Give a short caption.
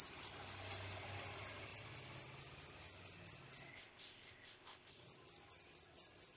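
Male fire cricket (dế lửa, a reddish-brown field cricket) calling at close range.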